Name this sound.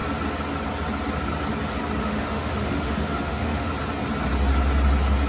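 hum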